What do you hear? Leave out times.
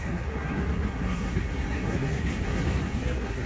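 Freight train passing close by.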